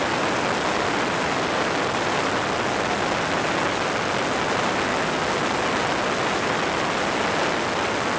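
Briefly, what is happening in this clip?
Steady in-flight noise of an Airborne weight-shift microlight trike: engine and propeller drone blended with airflow rushing over the wing-mounted microphone into one constant rush.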